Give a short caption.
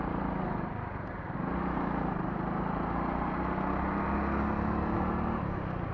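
Motorcycle engine running on the move.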